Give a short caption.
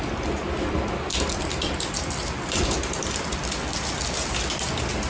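A small fire burning in a metal can, giving faint scattered crackles and ticks over a steady low outdoor rumble.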